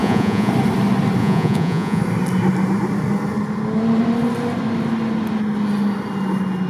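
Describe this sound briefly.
Double-decker passenger train running into a station: a steady rumble of wheels on rail with a drawn-out low drone that wavers slightly in pitch.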